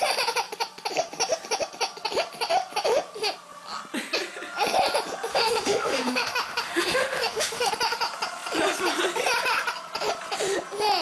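Baby laughing again and again, with a short lull about three and a half seconds in.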